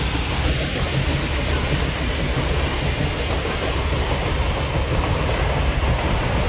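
Narrow-gauge steam train climbing a grade as its last cars pass: a steady low rumble of wheels on rail and train noise, with no distinct beats.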